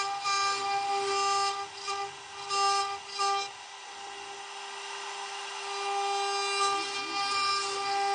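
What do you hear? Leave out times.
A CNC router's spindle whines steadily while a 32 mm 60-degree V-carving bit cuts fine detail into a wood panel.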